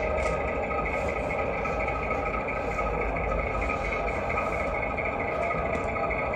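DCC sound decoder playing a Class 08 diesel shunter's engine through a model locomotive's small speaker, running steadily as the loco moves a wagon at low speed.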